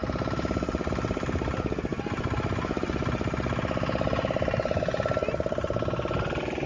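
A motor boat's engine running steadily with a fast, even chugging beat as the boat moves across the water.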